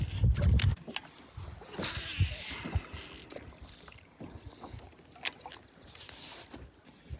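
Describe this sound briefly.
Casting and retrieving a spinnerbait on a baitcasting reel from a kayak.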